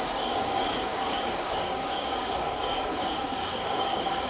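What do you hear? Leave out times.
Insect chorus.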